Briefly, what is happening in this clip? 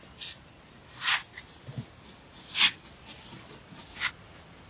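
Small metal trowel scraping and chipping into a dried mud block as a hole is carved out of its side: a run of short, irregular scrapes with a few sharper ones.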